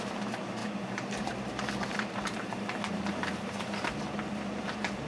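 Drysuit fabric rustling, with many small irregular clicks and crackles as a P-valve pad is pushed and worked by hand into the hole in the suit, over a steady low hum.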